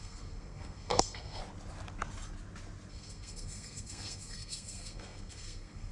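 Soft rubbing and patting of fingers dredging cuttlefish pieces in flour on a ceramic plate, with a sharp tap about a second in and a smaller one a second later, over a steady low hum.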